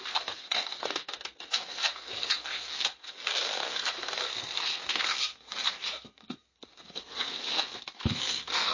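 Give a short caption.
Long latex modelling balloons squeaking and creaking against each other as they are twisted and wrapped around a balloon figure, in runs broken by a few short pauses.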